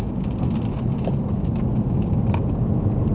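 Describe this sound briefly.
Alfa Romeo 159 2.4 JTDm's five-cylinder diesel engine and tyre noise while driving: a steady low rumble that swells and eases slowly, with small scattered ticks.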